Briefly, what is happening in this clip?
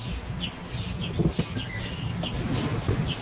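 Small birds chirping in short, repeated calls over a steady low hum.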